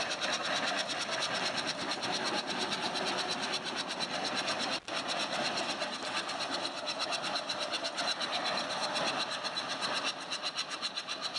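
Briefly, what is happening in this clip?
Burrell steam traction engine running along the road, a steady mechanical clatter with a quick, even beat as it approaches and passes.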